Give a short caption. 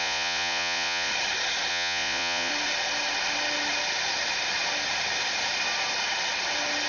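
CNC router spindle running at high speed, its bit engraving letters into a wooden board: a steady high whine mixed with cutting noise.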